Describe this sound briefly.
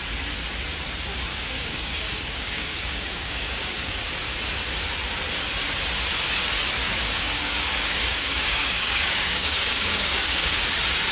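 Steam hissing from Beyer-Garratt steam locomotive 6029's cylinder drain cocks as it rolls slowly in, a steady hiss that grows gradually louder as the engine nears.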